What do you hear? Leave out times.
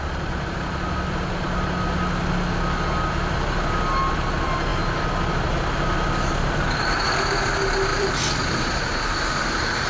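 Steady rumble of heavy vehicle engines with traffic noise, broken by a couple of short knocks.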